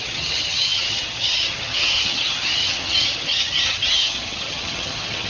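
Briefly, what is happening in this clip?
Forest aviary ambience.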